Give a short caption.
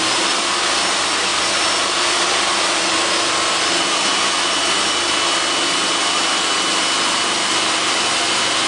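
Metabo STEB 65 Quick jigsaw running steadily as it cuts through a wooden board, with a vacuum extractor drawing the sawdust through a hose on the saw's dust port.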